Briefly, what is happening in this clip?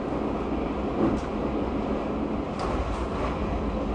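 Stockholm metro train heard from inside the carriage while running: a steady rumble of wheels on track.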